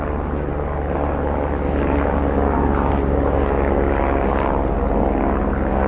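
Small multirotor drone's propellers and motors buzzing steadily in flight, a constant pitched drone over a low hum.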